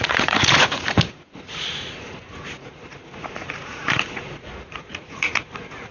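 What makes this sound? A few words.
plastic packet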